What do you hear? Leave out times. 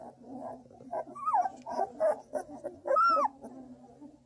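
Two-week-old bluetick coonhound puppies whimpering and squeaking.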